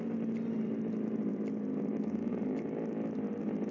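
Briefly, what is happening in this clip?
Single-cylinder-style motorcycle engine running at a steady low speed as the bike rolls slowly through traffic.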